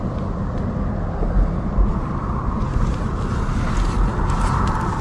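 Four-stroke dirt bike engine running, with wind buffeting the microphone.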